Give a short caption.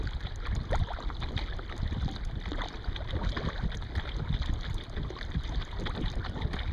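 Water splashing and lapping around a kayak as a wooden Greenland paddle dips in and out on each stroke, over a steady low rumble of wind on the microphone.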